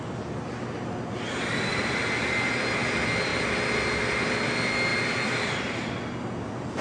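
Colton single-arm sigma-blade paste mixer running steadily on its electric motor and gear drive, with a high whine that comes up for a few seconds in the middle. A short burst of rushing noise comes near the end.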